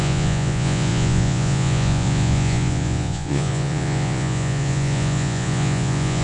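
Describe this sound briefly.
Small motorcycle engine running steadily at an even low speed while the bike is ridden over a rough dirt track, with scattered knocks from the bumps.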